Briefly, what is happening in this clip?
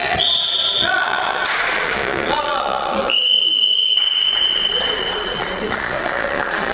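Voices calling out in a sports hall during a wrestling bout, with thuds of the wrestlers on the mat.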